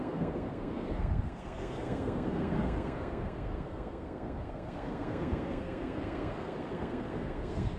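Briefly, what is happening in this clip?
Surf breaking and washing around the shallows, with wind buffeting the microphone.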